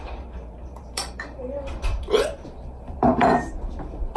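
A few short clinks and knocks of a metal spoon against a small ceramic bowl, mixed with throat sounds as a spoonful of water is swallowed; the loudest pair comes about three seconds in.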